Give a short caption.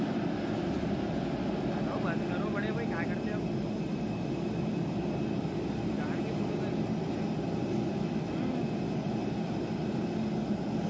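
Jet aircraft turbine engines running on an airport apron: a steady, loud rumble with a constant high whine.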